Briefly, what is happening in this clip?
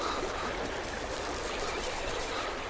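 Steady rush of creek water close by. A spinning reel whirs faintly now and then as a hooked walleye is reeled in.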